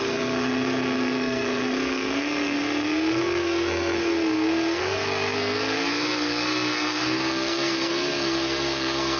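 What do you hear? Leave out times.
Pro stock two-wheel-drive pulling truck's engine running at high revs under full load as the Chevrolet pickup drags the sled.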